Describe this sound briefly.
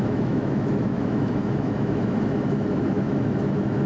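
Steady drone of an Airbus airliner's engines and slipstream heard inside the passenger cabin in flight.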